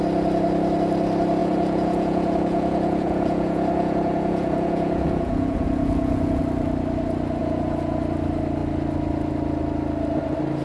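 Benelli Leoncino Trail 800's parallel-twin engine and exhaust running steadily while the bike cruises. The engine note shifts about five and a half seconds in and again near the end.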